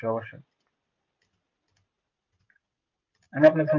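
Brief snatches of a voice at the start and again near the end, with dead silence between them, cut off suddenly as if gated, broken only by one faint click about two seconds in.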